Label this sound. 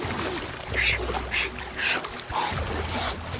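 breathing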